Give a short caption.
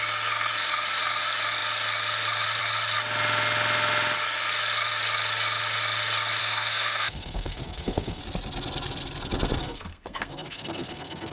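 Belt sander running with a steel hammer head pressed against the belt.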